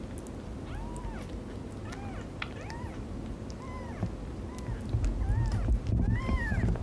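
Newborn kitten mewing: a string of about ten short, thin mews, each rising and falling in pitch. A few low bumps and rustles from handling come about two-thirds of the way through.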